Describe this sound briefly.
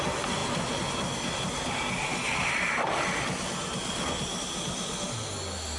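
Steady rumbling travel noise of a moving vehicle.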